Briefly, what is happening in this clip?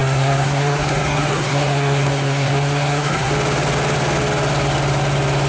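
Truck engine running steadily at low revs, its pitch drifting slightly up and down.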